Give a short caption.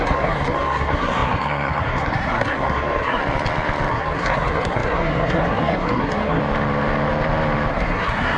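Onboard sound of a KTM dirt bike's engine racing at wide-open throttle on ice, its note climbing and dropping again and again, with wind rushing over the helmet camera and other race bikes running close by.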